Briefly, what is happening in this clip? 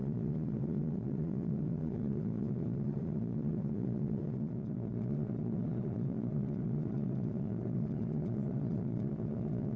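Steady engine and airflow noise heard inside the passenger cabin of an Airbus A330-300 in flight, an even deep rumble that stays unchanged throughout.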